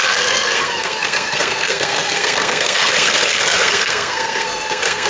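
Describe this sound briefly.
Electric hand mixer running, its beaters whirring through a thin liquid batter of sugar, milk, melted butter and egg in a glass bowl.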